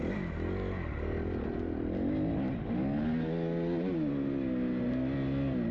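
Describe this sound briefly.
Dirt bike engine running under load, its pitch climbing and dropping over and over as the throttle is opened and closed and the gears change.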